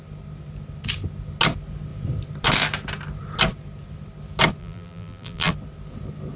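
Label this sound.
clock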